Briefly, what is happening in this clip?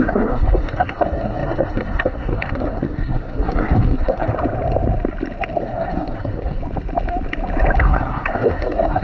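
Underwater sound picked up by a snorkeler's GoPro: muffled water movement and gurgling, with scattered faint clicks over a steady hum.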